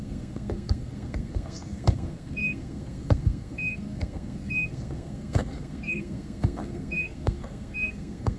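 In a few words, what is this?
air conditioner remote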